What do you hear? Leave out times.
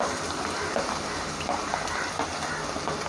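Chopped shallots sizzling in hot oil in a nonstick pan, with scattered pops and crackles.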